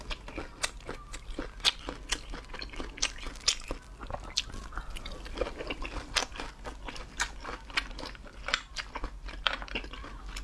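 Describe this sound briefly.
Close-up eating sounds of a person biting and chewing cooked river snail meat, with frequent sharp clicks and wet smacks throughout.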